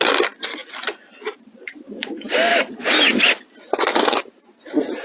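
Short bursts of handling and tool noise as aerator mounting parts and fasteners are worked by hand on a dock deck, with a brief gliding whine a little before the middle.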